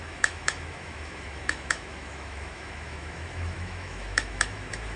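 Push button on an automatic aroma diffuser clicking in quick pairs, four pairs in all, as it is pressed to step through its settings, over a steady low rumble.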